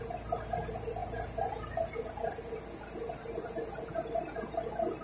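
Old city bus running, heard from inside the passenger cabin by the rear door: a steady low engine drone with a wavering whine over it and a constant high hiss.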